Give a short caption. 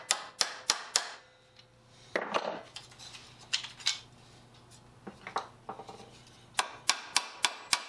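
Small hammer tapping metal soft jaws down onto the jaws of a large bench vise to seat them.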